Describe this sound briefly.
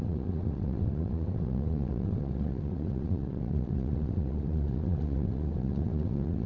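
Steady deep roar of an Airbus A321's engines and airflow, heard inside the cabin during the climb-out after takeoff.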